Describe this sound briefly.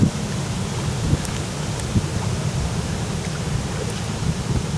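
Wind buffeting the microphone: a steady low rumble that rises and falls in gusts, over a faint hiss of open water.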